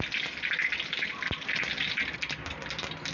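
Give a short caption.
Cumin, mustard seeds and curry leaves sizzling and crackling in hot mustard oil in an iron kadhai, with several sharp pops scattered through the hiss.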